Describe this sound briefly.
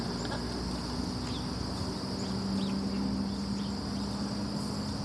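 Outdoor nature ambience: a steady high insect drone with a few short bird chirps over a low steady hum.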